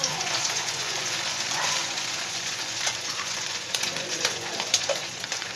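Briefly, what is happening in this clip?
An egg frying in ghee in a pan, being turned over with tongs, sizzling steadily with many small crackling pops.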